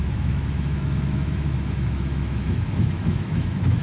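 Engine and road noise of a moving car heard from inside its cabin: a steady low rumble.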